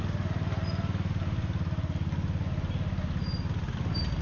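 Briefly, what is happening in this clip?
Small motorcycle engine running steadily while being ridden, heard close up from the bike itself.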